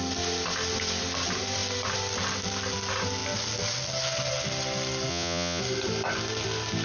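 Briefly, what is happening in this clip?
Diced onion, green onion and serrano pepper sizzling in hot oil in a pot, stirred with a wooden spoon.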